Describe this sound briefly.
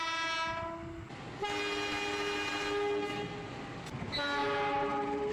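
Train horns from a series of electric commuter trains, one clip after another: many blasts, some long and steady, some short toots, some sounding two notes together. Wheels clattering on the rails run under the horns in the later part.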